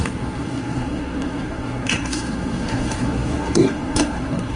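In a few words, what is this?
mouse parts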